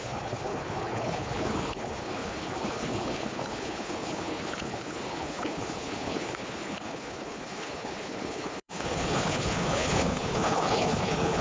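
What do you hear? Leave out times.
A Taiwan Railways electric passenger train passing at close range, its wheels running over the rails in a continuous loud rumble.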